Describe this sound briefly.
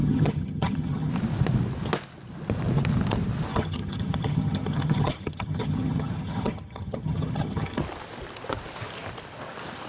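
Hatchet chopping and splitting firewood.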